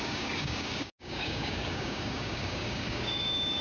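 Steady background hum and hiss, broken by a brief dropout to silence about a second in; a thin, steady high tone comes in near the end.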